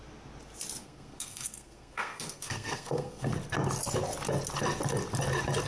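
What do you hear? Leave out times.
Wooden pestle pounding wet peanut chutney in a stone mortar, working in freshly added salt.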